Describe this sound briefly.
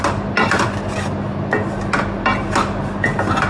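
Wooden spatula scraping and knocking irregularly against an aluminium kadai while stirring a thick mango and jaggery pachadi as it cooks down.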